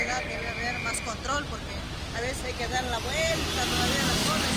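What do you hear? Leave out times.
A woman talking in the street over traffic noise.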